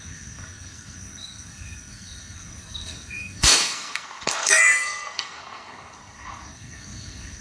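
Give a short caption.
Ruger 10/22 .22LR rifle shots.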